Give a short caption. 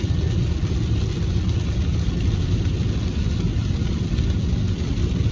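Heavy rain and strong wind beating on a car driving through a severe thunderstorm, heard from inside the cabin: a loud, steady rushing over a deep rumble.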